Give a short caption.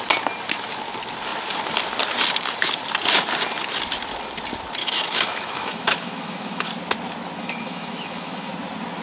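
Knife blade chopping through banana leaf stalks.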